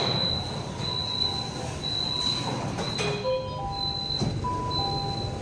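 Door-closing warning of a Shenzhen Metro Line 6 train at a station stop: a high beep repeating with short gaps, joined about three and a half seconds in by a lower two-note alternating tone, over the steady low hum of the train. The doors are about to close.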